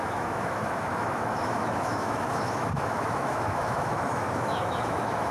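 Steady, gentle rush of a slow river flowing, with a few faint bird chirps and a single brief low thump about two and a half seconds in.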